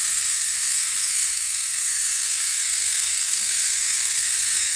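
Compressed air hissing out of the front Firestone air sleeve as the motorcycle's front suspension is let down: a loud, steady hiss of venting air.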